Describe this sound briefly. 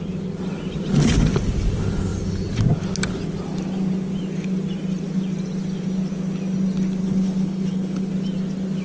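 A steady low motor drone runs throughout.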